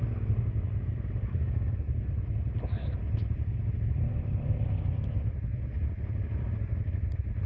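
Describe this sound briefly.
Enduro motorcycle engines running on a dirt trail: a steady low engine drone throughout.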